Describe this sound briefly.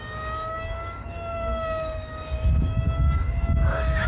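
Electric motor and propeller of a small FPV flying wing whining in flight at a steady pitch that wavers only slightly.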